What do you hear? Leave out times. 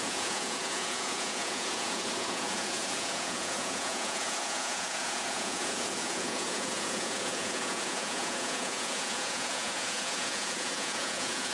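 Surf breaking and washing up a sandy beach, with wind buffeting the microphone.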